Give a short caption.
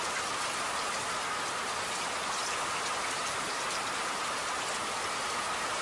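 Loud, steady rain: a dense, even hiss dotted with many fine drop ticks, unchanging throughout.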